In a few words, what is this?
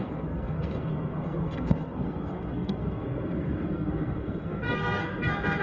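car horn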